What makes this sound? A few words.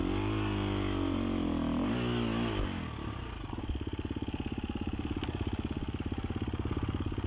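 dirt bike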